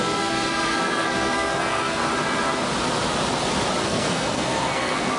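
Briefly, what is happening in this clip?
A broad rumbling noise.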